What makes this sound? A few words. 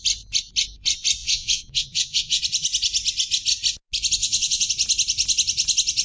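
bulbul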